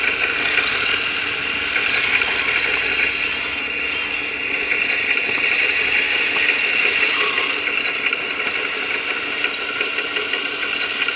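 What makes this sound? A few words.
model excavator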